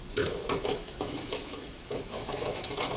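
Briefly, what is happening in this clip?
Irregular small clicks, taps and rustles of insulated wire being handled and fitted to contactor coil terminals in an electrical control panel.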